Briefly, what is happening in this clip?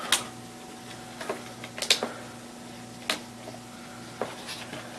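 Scattered light clicks and taps of small objects being handled while reaching around for a screwdriver.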